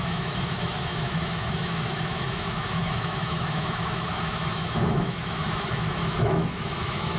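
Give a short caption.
Steam locomotive sounds.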